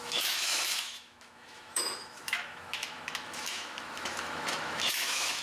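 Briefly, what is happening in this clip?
Pneumatic impact wrench on a 9/16 socket, loosening bolts in several short bursts with pauses between, over a steady hum.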